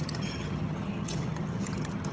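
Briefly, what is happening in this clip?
Clear cellophane tape being peeled off its roll and pressed onto gift-wrapping paper: faint crackling with a handful of sharp clicks, over a steady low hum.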